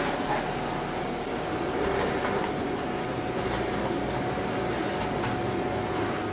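Canister vacuum cleaner running steadily, with a steady motor tone over the airflow noise, as its floor head is pushed over a thick shag rug.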